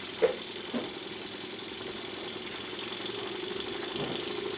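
Luton Bowman BM valveless model steam engine running steadily under live steam and driving a small dynamo, a fast even mechanical rattle over a steady hiss. Two brief short sounds come about two-thirds of a second and just over half a second in.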